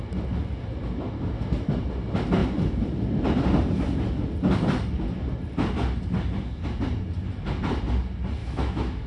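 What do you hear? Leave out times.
Hankyu train car running, heard from inside by the closed doors.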